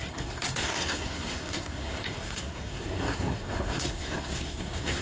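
Handling and peeling of a paper backing sheet from adhesive Velcro plate-holder strips: faint rustling with a few short, sharp crackles of the paper, the sharpest about half a second in and again around three and a half seconds in.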